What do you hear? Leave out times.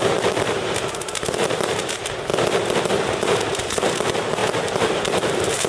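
Aerial fireworks going off in a dense, unbroken barrage of bangs and crackles, many bursts overlapping.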